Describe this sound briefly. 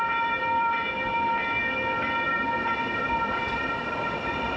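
Railroad crossing bell ringing steadily while a light rail train runs through the crossing.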